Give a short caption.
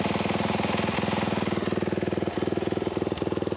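1974 Honda XL175's single-cylinder four-stroke engine running just after a kick start, freshly fired after sitting unridden for over a week. It idles steadily.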